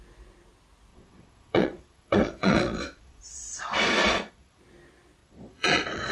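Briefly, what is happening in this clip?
Large kitchen knife cutting through a chocolate sponge cake on a ceramic plate: several sharp clinks of the blade against the plate.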